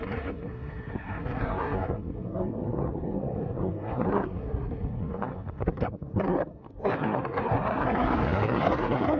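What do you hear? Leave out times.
Wind rushing over a phone's microphone during a paraglider flight, loud and gusting, with a few short lulls.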